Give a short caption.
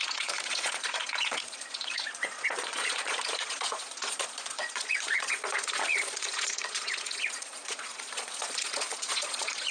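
A brood of ducklings peeping constantly in short, high calls while they feed on greens, with many sharp clicks mixed among the peeps.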